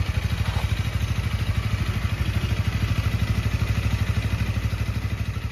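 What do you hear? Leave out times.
Honda Rebel 250's single-cylinder four-stroke engine idling steadily, with an even beat of exhaust pulses.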